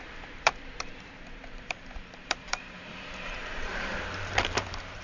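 Plastic push clips on a Mini F56's front grill surround being prised out of the plastic bumper with a small tool: a series of sharp, irregular plastic clicks, with a cluster of them about four and a half seconds in.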